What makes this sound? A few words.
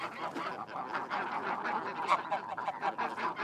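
goose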